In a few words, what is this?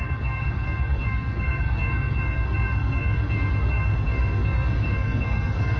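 crossing bell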